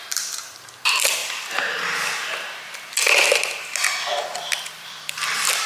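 Small clicks and crinkles of lollipop candy in plastic wrappers being handled, in several short crackling bursts about a second or two apart.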